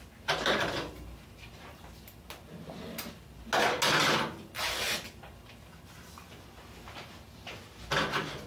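Rustling and scraping of a mesh laundry bag as it is handled and fitted into the bottom of a plastic worm bin: four short bursts, the loudest about four seconds in.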